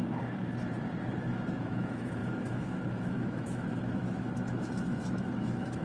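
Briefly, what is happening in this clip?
Steady running noise inside a carriage of an N700 Shinkansen at speed: a continuous low rumble from the wheels and track, with a faint high whine held steady above it.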